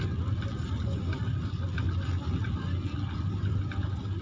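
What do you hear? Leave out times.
Steady low drone of a car's engine and tyres on a wet road, heard from inside the cabin while driving.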